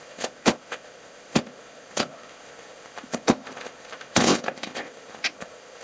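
Irregular sharp metal clicks and clinks from an Oregon PowerSharp saw chain being worked in a steel bench vise as its links are pried apart, with a short rattle about four seconds in.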